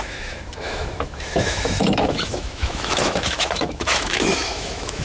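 Scattered knocks and thuds of the rod, landing net and fish being handled against a small boat's hull and deck, over a low rumble of wind on the microphone.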